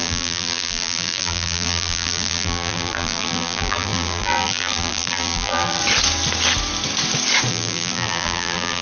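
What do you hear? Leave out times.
Minced pork and diced long beans sizzling in a hot wok as they are stir-fried, with a wooden spatula scraping and clicking against the pan.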